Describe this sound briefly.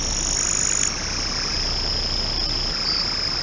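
Insects calling in pulses over a steady high-pitched whine.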